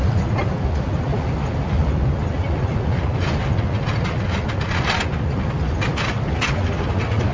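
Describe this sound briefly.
Steady low rumble of city background noise, typical of distant road traffic.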